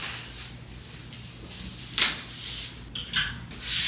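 Rubbing and handling noises as objects are moved about, with a few short, sharp clatters from about two seconds in.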